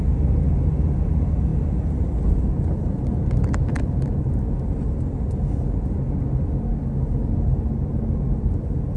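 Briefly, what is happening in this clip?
Steady low rumble of a car driving on a wet road, engine and tyre noise heard from inside the cabin.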